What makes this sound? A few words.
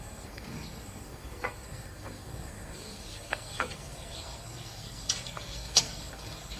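ambient sounds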